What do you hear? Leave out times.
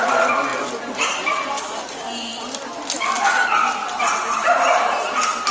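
Dogs barking and yipping again and again, mixed with people talking.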